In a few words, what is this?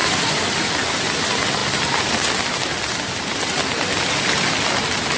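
rain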